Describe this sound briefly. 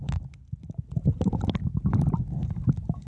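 Underwater sound from a submerged camera: muffled low rumbling and gurgling of water moving around it as a snorkeler swims, swelling and fading unevenly, with many small sharp clicks scattered through it.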